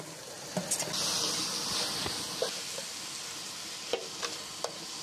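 Chopped tomatoes sizzling as they land in hot oil with onions and green chillies in a metal kadai; the frying hiss swells about a second in. A slotted metal spoon scrapes and clicks against the pan several times as the mix is stirred.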